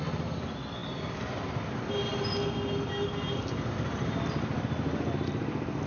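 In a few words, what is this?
background noise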